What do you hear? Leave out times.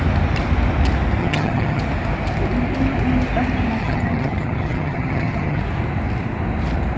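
City street ambience: a steady low hum of distant traffic with scattered faint ticks.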